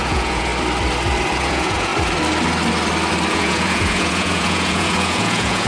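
Two-wheel walking tractor's small engine running steadily with a light rapid knock, pulling a leveller through a flooded rice paddy.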